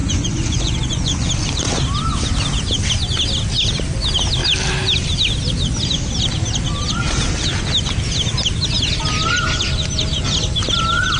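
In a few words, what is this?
chick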